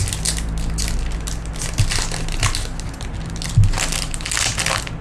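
Foil wrapper of a baseball trading-card pack being torn open and crinkled, in irregular crackles, loudest about four to five seconds in.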